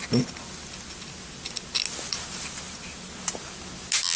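A few small, sharp clicks of a hex wrench working the tiny set screw on a wind monitor's shaft magnet, spaced irregularly, with a louder click about four seconds in followed by a brief rustle.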